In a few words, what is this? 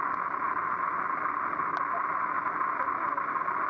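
underwater noise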